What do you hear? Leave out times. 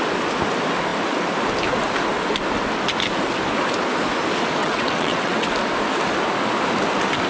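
The Virgin River rushing steadily through the Narrows' slot canyon, a continuous even roar of flowing water, with a few faint clicks.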